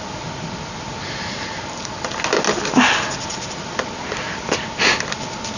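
Plastic packaging and sticky tape crinkling and clicking under hands pulling them apart, in scattered short bursts from about two seconds in; before that only faint room hum.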